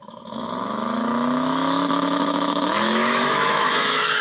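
Twin-turbo Pontiac drag car's engine revving hard as it accelerates away, its pitch climbing and the sound growing louder, with a step in pitch about three seconds in; it cuts off suddenly at the end.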